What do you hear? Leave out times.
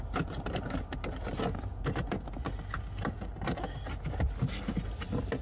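Hands handling plastic car interior trim and wiring: irregular small clicks, knocks and rattles as the kick panel is worked and the wires are tucked along it, over a steady low rumble.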